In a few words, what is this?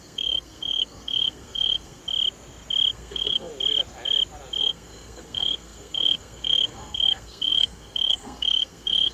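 cricket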